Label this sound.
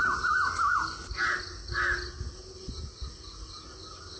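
crow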